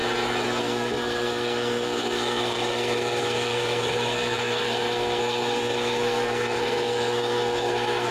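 Sunbeam Mixmaster Heritage Series stand mixer running steadily, a constant motor whir with several steady tones, its twin beaters whipping butter, cream cheese and powdered sugar into frosting in a stainless steel bowl.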